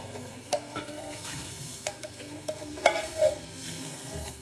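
Pot of curry shrimp in coconut milk sizzling on the stove while being stirred with a spoon: a steady hiss with a few sharp knocks of the spoon against the pot, the loudest about two-thirds of the way through.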